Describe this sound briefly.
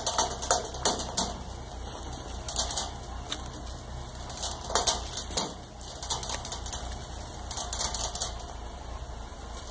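Irregular bursts of dry crackling and clicking rustle from baby rabbits shifting about in wood-shaving and hay bedding, over a steady low hum.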